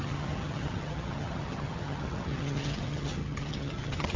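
Steady wind, heard mostly as a low rumble of wind noise on the microphone, with a brief crackle about four seconds in.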